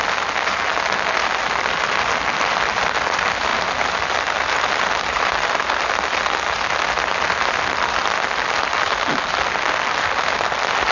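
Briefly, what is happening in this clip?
Heavy rain falling steadily on an umbrella: a dense, even hiss of drops with fine ticks of individual drops.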